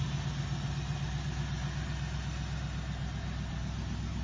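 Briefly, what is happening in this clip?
A 1968 Chevrolet Camaro's 327 V8 idling steadily, a healthy-sounding idle.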